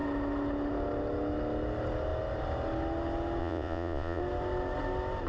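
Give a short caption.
Stock car's engine heard from inside the car at speed on an oval.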